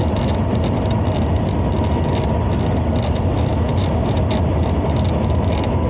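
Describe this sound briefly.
Steady low rumble inside the cabin of the Shanghai Maglev (Transrapid) train travelling at high speed, about 270 km/h, with a faint steady high tone and light high crackle over it.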